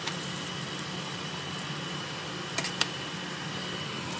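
Battered cauliflower florets frying in oil in a wok: a steady sizzle over a low hum, with a few sharp clicks of metal tongs against the pan, two of them close together about three seconds in.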